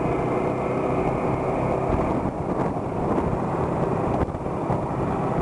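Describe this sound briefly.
Motorcycle engine running steadily under way, heard from on the bike, with road noise.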